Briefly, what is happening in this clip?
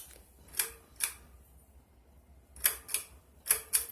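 Pull-chain switches on a Sears Roebuck/Emerson 1895 Series ceiling fan clicking as the chains are pulled, setting the fan and its lights. About a dozen sharp clicks come at uneven intervals, some in quick pairs, over a faint low hum.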